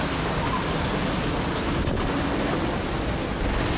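Steady hiss of light rain and drizzle around a walking group of people, with a low bump near the end.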